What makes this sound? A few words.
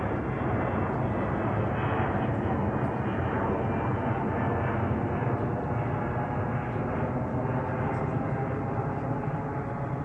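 jet airliner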